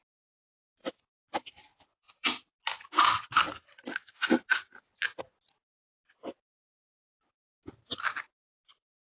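Crisp fried fuchka (pani puri) shells crunching as they are chewed, a run of sharp crunches in the middle. Near the end comes a short crackle as another shell is broken open for filling.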